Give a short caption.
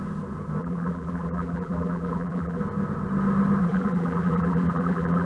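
Diesel engine of a ČKD class 742 locomotive running under power, heard close beside its engine hood along with the train's running noise.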